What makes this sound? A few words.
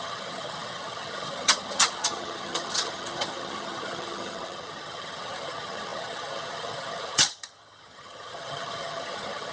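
rifle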